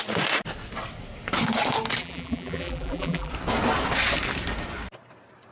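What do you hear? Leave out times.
A car tyre rolling over and crushing small plastic and soft objects.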